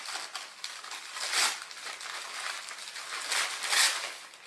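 Tissue paper crinkling and rustling as gifts are unwrapped by hand, with louder rustles about one and a half and four seconds in.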